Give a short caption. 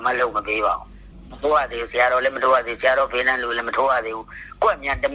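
Speech only: a man talking in Burmese, in steady phrases with a couple of brief pauses.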